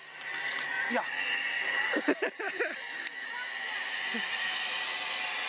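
Zip-line trolley pulley running along a steel cable: a steady whir that grows slowly louder as the rider comes down the line.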